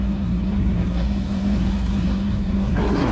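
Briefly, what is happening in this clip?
Tracked hydraulic excavators running steadily while handling demolition rubble: a constant engine drone with repeated clatter and scraping of brick and timber debris as the bucket and grab dig and drop it.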